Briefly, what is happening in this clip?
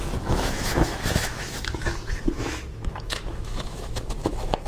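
Crushed ice dusted with matcha powder crunching between teeth as it is bitten off a spoon and chewed, a dense, continuous run of crunches picked up close by a clip-on microphone.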